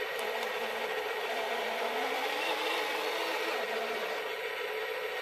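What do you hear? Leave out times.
Radio-controlled model dump truck driving loaded, its electric drive motor and gearbox giving a steady grinding whine whose pitch rises and falls as it speeds up and slows.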